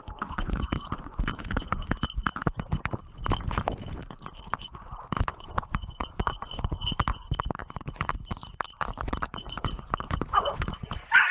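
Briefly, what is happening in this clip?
Hunting dogs wrestling a wild boar in shallow muddy water: constant rapid knocking, thudding, scuffing and splashing close up.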